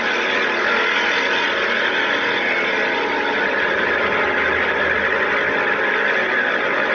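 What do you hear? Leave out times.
A recording played back through a phone voice-changer app's haunting-ghost effect.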